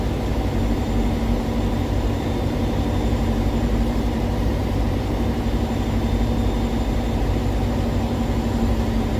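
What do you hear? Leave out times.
Diesel engine running steadily at an even idle, with a constant hum.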